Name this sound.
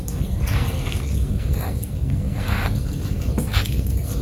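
skunk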